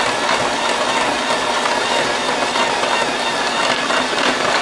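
KitchenAid electric hand mixer running steadily on its lowest speed, its beaters churning butter, cream cheese and icing sugar in a glass bowl, with a few light clicks.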